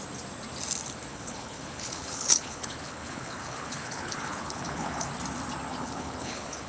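Sulcata tortoise biting and chewing spaghetti squash: faint, scattered crunching clicks, the sharpest about two and a half seconds in.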